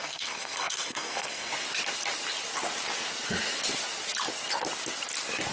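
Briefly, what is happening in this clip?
A metal fork clicking and scraping inside a glass jar of wasabi paste: a scatter of faint, irregular small clicks.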